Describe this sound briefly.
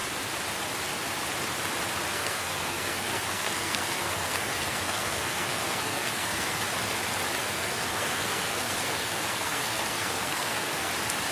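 Heavy rain falling steadily as an even, unbroken hiss of drops.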